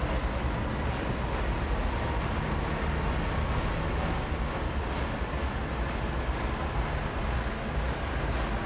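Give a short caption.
Montreal STM rubber-tyred metro train running through a tunnel, heard from inside the car as it approaches a station. It makes a steady, continuous rumble with a faint high whine above it.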